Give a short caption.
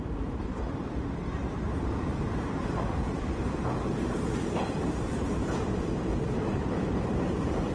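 New York City subway trains at an underground platform: a heavy, steady rumble and wheel clatter as a train pulls out.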